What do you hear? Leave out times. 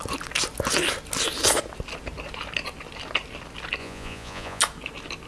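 Close-miked eating of grilled mackerel and rice: wet chewing and biting with many small mouth clicks. Four or five louder, noisier bursts stand out.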